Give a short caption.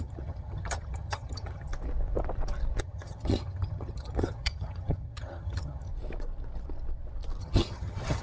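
Close-miked eating sounds.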